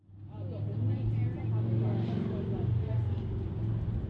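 Street sound: a vehicle engine running with a steady low hum, with people talking in the background. It fades in at the very start.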